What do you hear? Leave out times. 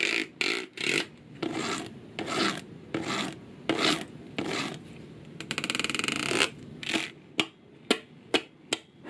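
Small magnetic balls clicking and snapping together in quick, irregular clicks as rows and slabs of them are pressed into place, with the balls rubbing and scraping against each other and the tabletop.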